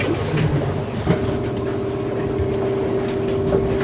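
A steady, even-pitched mechanical hum starts about a second in, with a few light knocks from a plastic bucket and funnel being handled.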